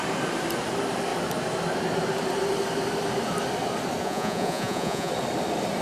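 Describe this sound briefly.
Kwun Tong Line subway train departing the station, its cars running past: a steady rumble of wheels on track with a faint steady motor whine.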